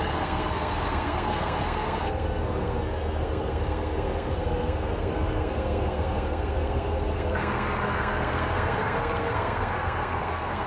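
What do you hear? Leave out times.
Diesel railcar of the KiHa 100 series idling at a standstill, a steady low hum under engine noise. The sound changes abruptly a few times.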